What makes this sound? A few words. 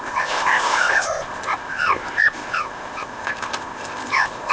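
puppy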